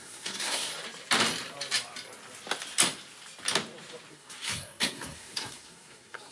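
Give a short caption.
Irregular knocks and clatters of a podium and folding table being lifted and moved on a stage, over a low murmur of people talking in the room.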